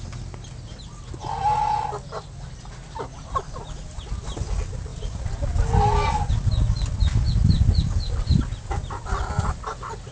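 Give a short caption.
Backyard chickens clucking.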